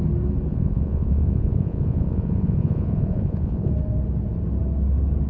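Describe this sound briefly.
City bus engine and drivetrain running under way, heard from inside the passenger cabin as a steady low rumble, with a fainter whine that rises and falls in pitch as the bus speeds up and slows.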